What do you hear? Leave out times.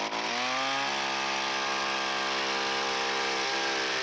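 Small petrol engine of a homemade walk-behind grass mower running fast and steadily.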